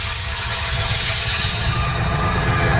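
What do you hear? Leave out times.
EMD GT36HCW diesel-electric locomotive heard from inside the cab in a tunnel: a deep, pulsing engine rumble under a steady hiss.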